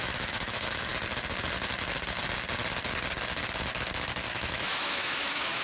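Drag-racing motorcycle engines running loud with a rapid, crackling note at the starting line. About five seconds in they launch, and the sound smooths into a steady rush with a rising engine note as the bikes pull away.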